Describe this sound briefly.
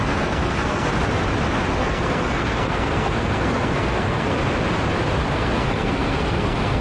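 Steady, even rushing noise with no distinct events and no change in level.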